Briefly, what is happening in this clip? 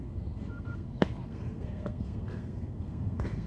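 Hands and feet slapping onto a paved path during burpees, with a few sharp knocks, and a person breathing hard from the exertion.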